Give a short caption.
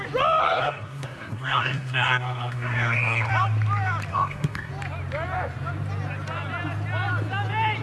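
Several voices shouting and calling out across an Australian rules football field during play, short overlapping calls throughout, over a steady low hum.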